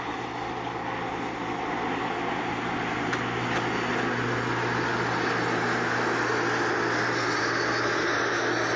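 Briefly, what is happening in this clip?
Freight train wagons rolling slowly over the rails.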